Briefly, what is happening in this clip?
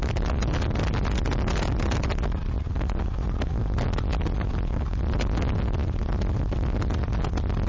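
A car travelling at speed, heard from inside: a steady, very loud rumble of engine, road and wind, crackling with distortion.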